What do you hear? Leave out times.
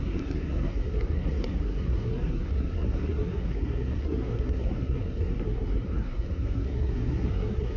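Honda CB Twister's single-cylinder engine running while riding at road speed, largely buried under steady wind rush on the camera's microphone.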